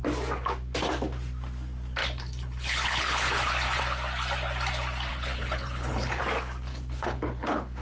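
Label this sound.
water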